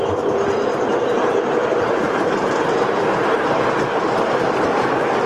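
O gauge model train running past on the layout track: a steady running noise of motor and wheels on rail, with faint irregular clicks.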